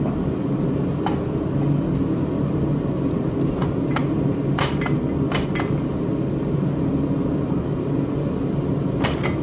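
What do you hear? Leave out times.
A forge running with a steady, loud rush, with a dozen or so sharp clicks and taps scattered through it.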